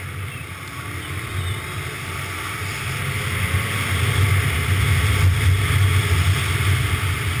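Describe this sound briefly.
Snowmobile running along a groomed trail at speed, its engine and track noise heavy and steady.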